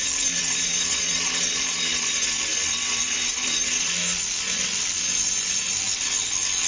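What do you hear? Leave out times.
Handheld angle grinder with an abrasive disc grinding the steel blade of an old meat cleaver clamped in a vise: a steady, continuous hissing grind of disc on metal over the motor's run.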